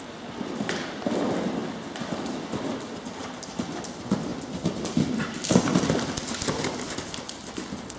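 A horse cantering on the sand footing of an indoor riding arena, its hoofbeats an irregular run of dull thuds, with one heavier thud about five and a half seconds in.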